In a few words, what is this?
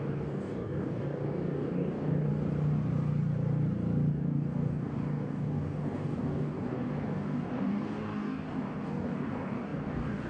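rumble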